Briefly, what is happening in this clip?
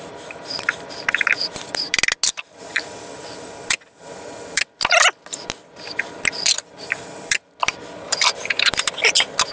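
Pneumatic nail gun shooting nails into the wooden roof of a birdhouse: a long run of sharp, separate shots and knocks, irregularly spaced.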